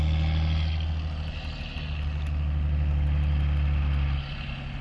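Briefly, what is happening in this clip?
John Deere 8120 tractor's six-cylinder diesel engine running steadily while pulling a large square baler, growing louder as the tractor comes close.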